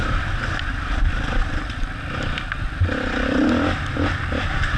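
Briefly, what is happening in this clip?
Enduro dirt bike engine running hard on a forest trail, its note swelling and dropping with the throttle. Frequent knocks and clatter come from the bike bouncing over roots and rocks.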